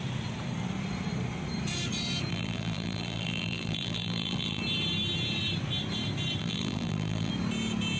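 Many motorcycle engines running as a long column of bikes rides past, with horns beeping repeatedly from about one and a half seconds in.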